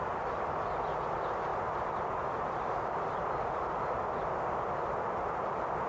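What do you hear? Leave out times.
Steady, even jet-engine roar from the Xian Y-20A transport's turbofans, holding at one level with no change in pitch. Faint short bird chirps sound over it.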